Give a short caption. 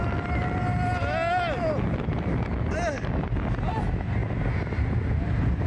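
A steel roller coaster car runs along its track, its steady rumble mixed with wind rushing over the phone's microphone. Riders shout and scream several times.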